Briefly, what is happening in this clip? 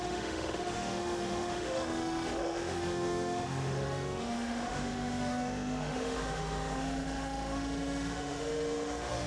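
Carbureted V8 engine running on an engine dynamometer at steady high revs.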